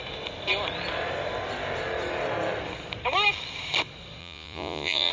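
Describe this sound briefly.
A vehicle passing by.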